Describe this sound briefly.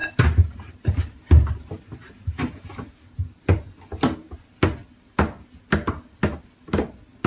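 Many short knocks and clatters as a baby crawls about inside a wooden kitchen cabinet among pans and bowls, over a faint steady hum.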